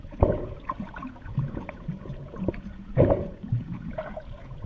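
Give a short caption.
Muffled underwater water noise, with irregular thumps and knocks scattered through it, heard through an underwater camera's housing.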